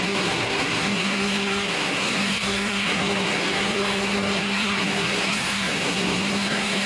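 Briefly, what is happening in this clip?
Sawmill machinery running steadily: a constant mechanical hum with a steady low tone under a broad noise, as the log carriage travels along its rails toward the band saw.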